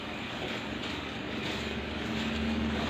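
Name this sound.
vehicle engine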